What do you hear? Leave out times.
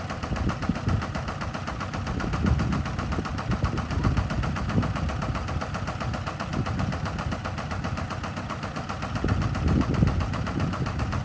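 Diesel engines of a Kubota M108S four-wheel-drive tractor and a stuck Kubota RT140 walk-behind tractor running hard under load as the walk-behind is towed through deep mud, with a fast, rapid chugging.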